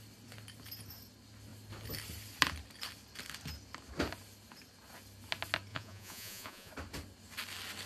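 A small bell on a toy poodle puppy's collar jingling in short, scattered bursts as it tugs and shakes a rope toy, with light knocks and scuffs on the floor.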